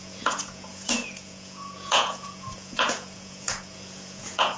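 Knife blade cutting through soft dough and tapping the wooden countertop, six sharp taps about a second apart.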